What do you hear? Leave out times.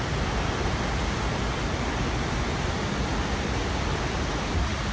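Horseshoe Falls at Niagara and the churning river at its base, heard close up from water level: a loud, steady, unbroken rush of falling and crashing water, heaviest in the low end.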